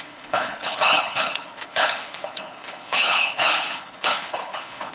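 Sharp metal clinks and knocks of a portafilter being fitted and locked into the group head of an Elektra Micro Casa Semiautomatica espresso machine, about eight in all, the loudest about three seconds in.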